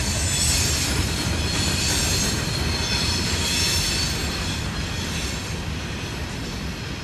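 Empty rock hopper cars of a freight train rolling past on curved track, the wheels rumbling on the rails with a high wavering wheel squeal. The squeal fades over the last few seconds and the train sound slowly gets quieter.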